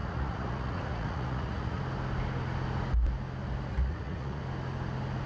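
Steady low hum of an idling vehicle engine over street traffic noise, with two brief low thumps a little past two and a half and three and a half seconds in.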